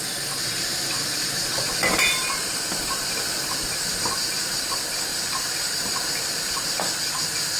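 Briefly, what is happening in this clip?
Large pot of water at a rolling boil on a gas hob, with a steady hiss from the boil and the burner flame.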